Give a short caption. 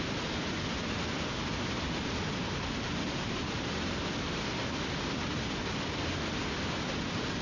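River rapids: white water spilling over a low rocky ledge and churning downstream, a steady, even rush of water with no letup.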